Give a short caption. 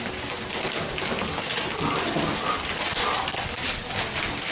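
A litter of puppies scuffling through shredded-paper bedding: frequent crackling rustles of the paper as they move, with a few soft puppy grunts and whimpers.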